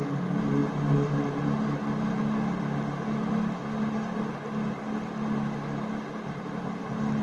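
A steady low hum made of several held low tones that swell and fade slightly.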